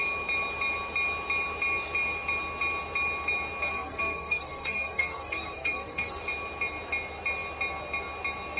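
Diesel locomotive running as it moves slowly away through the yard: a rhythmic pulsing about three times a second over a low rumble, with a steady high whine.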